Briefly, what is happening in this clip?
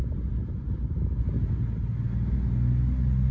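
A passenger train moving past close by.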